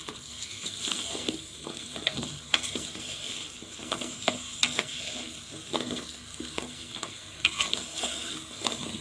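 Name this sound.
frying food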